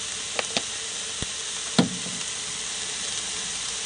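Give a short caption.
Diced vegetables frying in an Instant Pot's stainless steel inner pot, a steady sizzle.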